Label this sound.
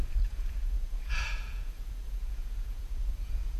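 breath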